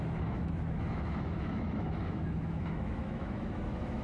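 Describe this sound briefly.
Heavy box trucks with diesel engines running as they drive past, giving a loud, steady engine noise.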